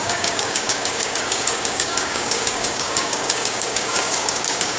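Paprika being shaken from a spice tin, a run of quick faint ticks several a second as the tin is shaken and tapped.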